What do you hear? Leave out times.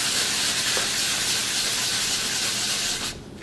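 Kitchen cloth scrubbing the wooden underside of a table, faint quick rubbing strokes that settle into a steadier rub: wiping it down with rubbing alcohol to clean off dust.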